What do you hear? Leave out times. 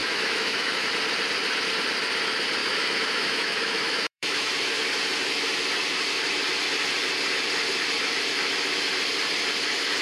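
Diesel locomotive 805 idling while stopped, a steady engine rumble with some hiss.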